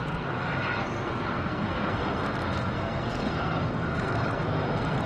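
Jet aircraft engines running, a loud steady rushing noise with a thin whine held on one pitch.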